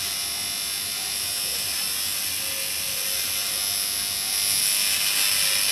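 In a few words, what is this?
electric arc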